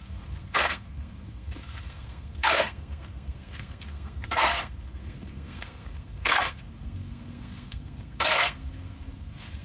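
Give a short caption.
A shovel scooping and tossing chicken-manure compost as the pile is turned and mixed.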